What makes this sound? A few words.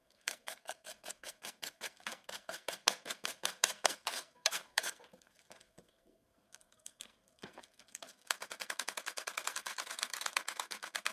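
knife chopping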